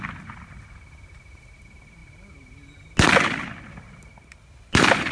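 Two shotgun shots about two seconds apart, each with a trailing echo, fired at passing doves; the first moment carries the fading echo of a quick volley fired just before.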